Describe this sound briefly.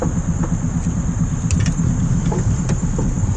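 Mercury 9.9 outboard motor running steadily, a fast, even low pulsing.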